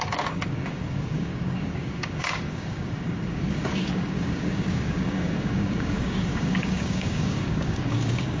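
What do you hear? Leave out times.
Scattered light clicks and clinks of engine parts and tools being handled while the intake manifold is refitted.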